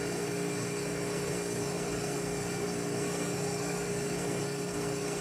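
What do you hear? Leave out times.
Vintage Westinghouse 5,000 BTU window air conditioner running steadily: a constant low hum from its reciprocating R22 compressor under the even rush of air from the fan.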